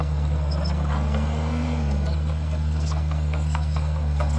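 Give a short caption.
Heavy diesel engine of earthmoving machinery running steadily.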